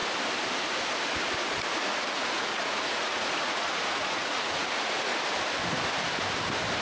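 Creek water rushing steadily at a small waterfall, an even, unbroken noise.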